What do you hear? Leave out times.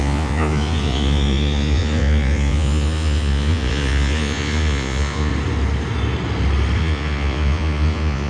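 Heavy diesel construction vehicles running steadily.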